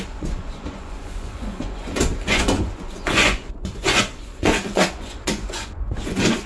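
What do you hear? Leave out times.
Drywall knife scraping and dabbing joint compound onto a drywall patch as a textured coat is worked in: irregular scrapes with occasional sharper knocks.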